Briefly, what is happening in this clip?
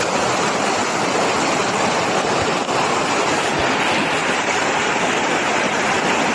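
Swift river water rushing over rocks, a steady, loud, unbroken noise.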